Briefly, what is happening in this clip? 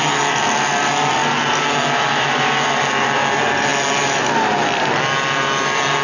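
Several go-kart racing engines buzzing at once without a break, their pitch rising and falling as the drivers come off and back on the throttle.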